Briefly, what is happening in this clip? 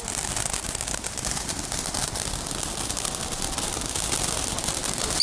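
Ground fireworks spraying sparks with a steady crackling hiss.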